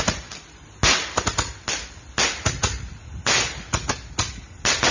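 Handheld Roman candle fireworks firing: sharp bangs in rapid, irregular succession, about three a second, stopping near the end.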